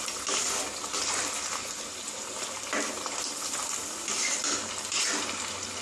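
A spatula stirs and scrapes through chunks in a thick sauce in a non-stick kadai, knocking sharply against the pan about five times. Under it runs a steady sizzle of the sauce, thickened with cornflour, cooking down.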